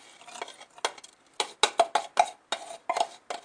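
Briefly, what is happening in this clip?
A metal teaspoon clinking and scraping against a glass jar, stirring sodium hydroxide (lye) into cold water to dissolve it. Irregular quick clinks, each with a short glassy ring.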